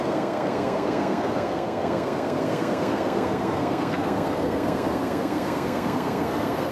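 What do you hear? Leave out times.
CN freight train passing close by.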